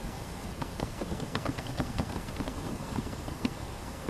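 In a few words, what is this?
keyboard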